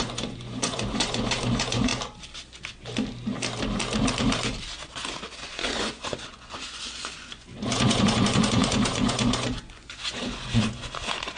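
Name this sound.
sewing machine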